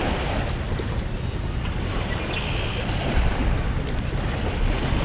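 Steady outdoor ambience of wind and lapping water, with a low rumble of wind on the microphone.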